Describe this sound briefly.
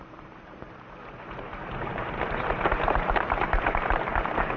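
Crowd applauding after a speech.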